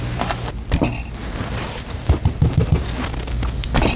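Soft taps of an oil-paint brush dabbing onto a stretched canvas, one about a second in and a quick run of several between two and three seconds in, over a faint low hum.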